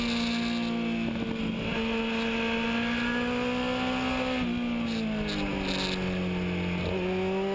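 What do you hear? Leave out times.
Kawasaki Z1000 inline-four engine at racing speed, its note climbing and falling several times as the bike pulls out of corners and slows into them, with quick dips at the gear changes. A hiss of wind rushes past the fairing.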